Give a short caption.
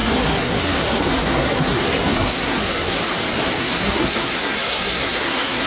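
Loud, steady rushing of a mountain river, with gusty wind buffeting the microphone.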